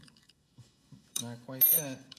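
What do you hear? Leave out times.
Glass stirring rod scraping and tapping in a glass Petri dish.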